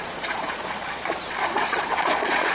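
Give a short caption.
A horse's hooves splashing through shallow water.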